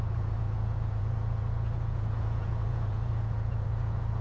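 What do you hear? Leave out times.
Scania R143E500's 14-litre V8 diesel pulling steadily at motorway cruising speed, heard from inside the cab as a deep, even drone.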